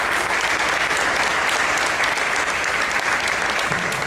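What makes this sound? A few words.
applause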